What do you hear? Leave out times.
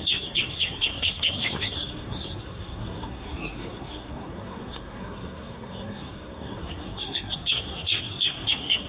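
Greater thornbird (Phacellodomus ruber) singing.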